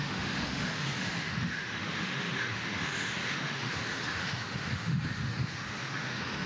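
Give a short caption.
Street noise picked up by a mobile phone's microphone: a steady, loud rushing hiss with a motor vehicle's engine running beneath it.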